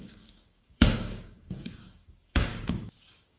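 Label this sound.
dough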